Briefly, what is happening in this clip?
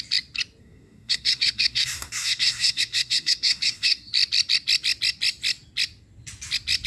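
Female plain prinia (prenjak sawah) giving its long rattling 'ngekrek' call: long runs of fast, even, dry clicking notes, broken now and then by brief pauses.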